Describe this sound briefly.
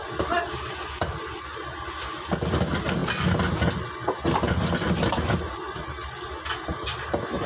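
Steady roar of a gas stove burner under a pan of chili crab simmering in its sauce.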